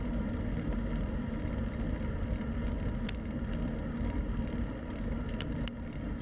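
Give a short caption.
Wind rumbling on a handlebar-mounted GoPro's microphone, with tyre noise from a bicycle rolling along a paved path and a few sharp clicks.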